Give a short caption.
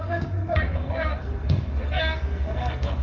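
Football players' voices calling and shouting across an outdoor pitch, with several dull thuds of the ball being kicked.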